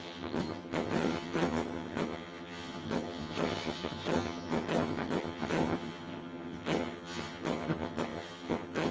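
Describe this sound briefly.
Fireworks display.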